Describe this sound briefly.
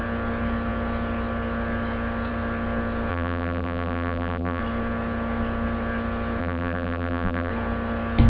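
Steady electrical mains hum, with three short low thumps.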